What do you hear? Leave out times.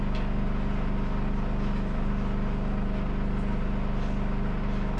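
Steady machine hum at one constant pitch.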